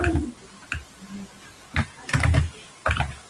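A few quiet computer keyboard keystrokes and mouse clicks, mostly in the second half, with some faint murmuring from the presenter near the start.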